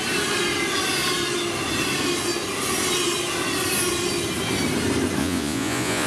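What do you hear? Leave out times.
Freight train cars rolling past at track speed: a steady noise of steel wheels on rail, with repeated squealing tones that fall in pitch as car after car goes by, and faint regular clicks.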